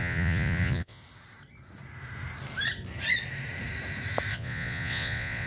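Cockatiels giving a few short chirps, a quick cluster about halfway through, over a steady background hiss. The sound drops out suddenly about a second in and comes back gradually.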